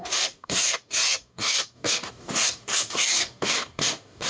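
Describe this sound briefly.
A hand rubbing and brushing fine sand off a sheet of paper into a scale's tray.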